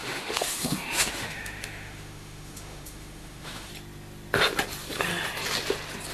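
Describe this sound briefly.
A taped cardboard box being opened by hand: packing tape peeled and torn off and the cardboard flaps pulled open, making many irregular crackles, crinkles and tearing sounds.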